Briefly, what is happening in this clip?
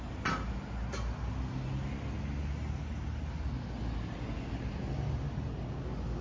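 City street ambience: passing road traffic as a steady low rumble.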